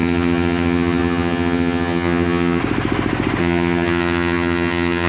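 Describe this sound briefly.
Tractor engine running steadily, driving a well-drilling rig as drill pipes are pulled out of the borehole.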